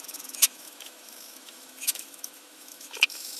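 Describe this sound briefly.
Hand sanding a plastic model kit: a sanding sponge and sanding stick rubbing over the fuselage seams with a soft, steady scratchy hiss. A few light clicks and taps come from the parts and tools being handled on the cutting mat.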